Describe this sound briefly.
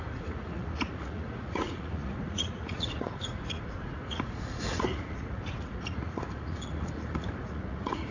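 Tennis ball struck back and forth in a steady baseline rally.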